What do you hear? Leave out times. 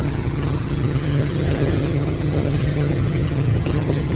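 A motor vehicle passing close by in street traffic.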